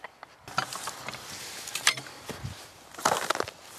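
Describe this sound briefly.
Irregular knocks and clinks of a steel forestry multi-tool, a cant hook and log tongs in one, being handled and hooked onto a log, with about half a dozen sharp strikes spread through.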